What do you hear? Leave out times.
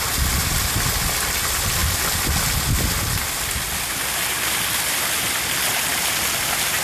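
Small waterfall splashing down a rock face into a shallow rocky pool: a steady rush of falling water.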